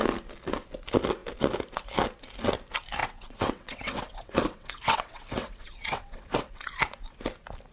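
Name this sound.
ice chewing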